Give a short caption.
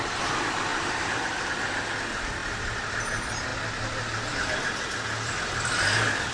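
Engines of Toyota Land Cruiser pickups running at low speed as the vehicles roll past one after another.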